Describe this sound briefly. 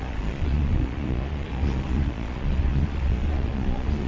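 Street ambience with a steady low rumble of road traffic. A vehicle passes by.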